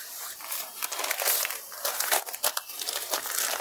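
Crisp folded saree fabric rustling and crinkling as it is handled and moved, with irregular short crackles.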